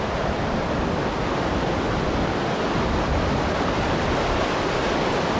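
Steady rush of whitewater river rapids.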